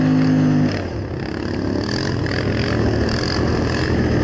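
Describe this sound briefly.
Snowmobile engine running under way on a snow trail.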